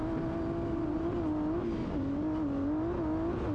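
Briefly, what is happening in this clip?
Twin-turbo V6 trophy truck engine running hard at high revs, its note wavering up and down with the throttle.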